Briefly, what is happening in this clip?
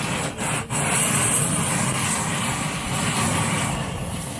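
Handheld gas torch, fed by a hose, burning steadily as its flame sears cubes of meat on a wire grill: a loud, even rushing noise with a few brief dips.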